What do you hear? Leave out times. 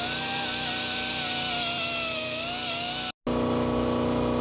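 A die grinder spinning a wire wheel against a cast-metal flange, cleaning the sealing face. Its whine wavers in pitch as the wheel is pressed onto the metal, with a steady hiss of wire brushing.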